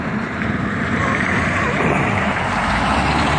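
Steady outdoor background rumble, swelling slightly and deepening in the last second.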